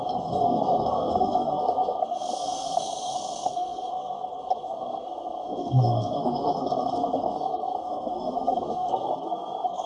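Scuba breathing through a regulator underwater, close by: a high hiss of an inhalation from about two to three and a half seconds in, over the continuous bubbling rumble of exhaled air. A short low thump about five and a half seconds in.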